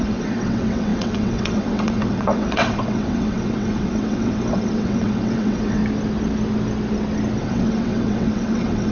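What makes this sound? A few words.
Lego bricks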